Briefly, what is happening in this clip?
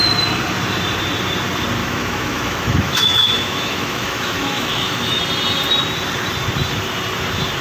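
Arihant vertical key cutting machine running steadily as its cutter mills a duplicate key blank, with a few short clicks and knocks as the key and levers are handled. Traffic noise and occasional horn toots sound in the background.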